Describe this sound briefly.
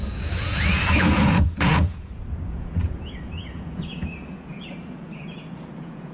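Cordless drill set to a torque setting, driving a fastener into a roof rack crossbar in short runs.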